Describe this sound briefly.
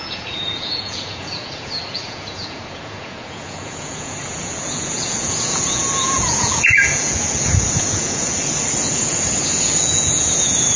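Birds calling outdoors.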